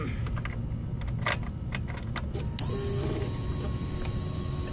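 Starter relay on a 2011 Suzuki GSX-R 600 clicking as the start button is pressed, with no starter motor turning: a few sharp clicks, the loudest a little under three seconds in, and a faint steady whine after it. The relay engages but does not fully close the circuit to the starter motor, which the owner puts down to corrosion under the relay's terminals.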